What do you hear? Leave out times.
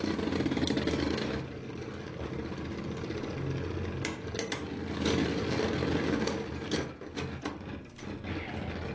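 Beyblade Burst spinning tops clashing in a plastic stadium: quick sharp clicks as they strike each other and the wall, with stretches of whirring and scraping as they spin against the stadium floor.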